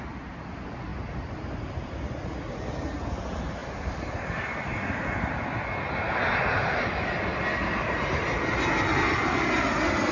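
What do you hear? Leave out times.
Twin-engine jet airliner on final approach passing low overhead: its engine whine grows louder.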